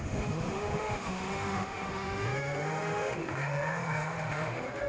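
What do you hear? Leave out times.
Engines of modified off-road jeeps racing on a dirt track, revving up and down as they accelerate and shift.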